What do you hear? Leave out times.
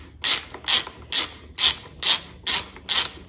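Ratcheting wrench turning the banjo bolt on a motorcycle's front brake master cylinder.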